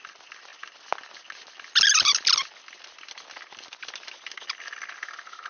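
Hand die in a die stock cutting 5/16-24 fine threads on a steel rod held in a bench vise: faint little clicking as the steel chips curl and break, one sharp click about a second in and a short louder rasp about two seconds in. Near the end a light whir as the die stock is spun on the thread.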